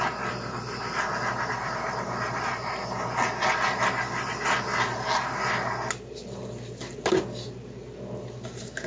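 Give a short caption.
Clicks, taps and scrapes of hands and tools handling a freshly poured acrylic painting and its paint cups on a wire rack.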